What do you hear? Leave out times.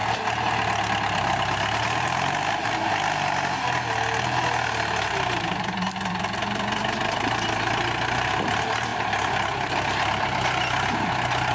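Ford 6610 tractor's four-cylinder diesel engine running steadily while the tractor works its sugarcane grab loader, the engine note rising and dipping slightly with the load.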